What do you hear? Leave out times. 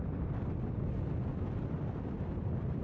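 Steady wind rumble buffeting a GoPro Hero 5 Black's microphone on a motor scooter riding at about 40 to 45 km/h, with road noise from the ride beneath it.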